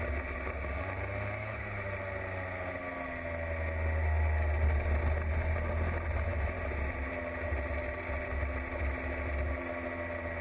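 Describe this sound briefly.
Racing kart engine at race pace, heard onboard, its revs repeatedly rising on the straights and dropping into the corners, with the engines of other karts running close by.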